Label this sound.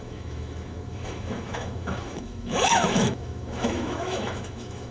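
zipper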